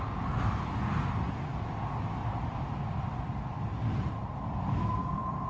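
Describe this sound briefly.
Strong wind and heavy sea surf: a loud, steady rushing noise, heaviest in the low end.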